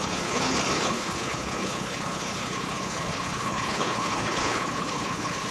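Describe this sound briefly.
A road vehicle's engine and road noise, heard from inside while it drives steadily, with a faint steady whine. A few brief whooshes of passing traffic come and go.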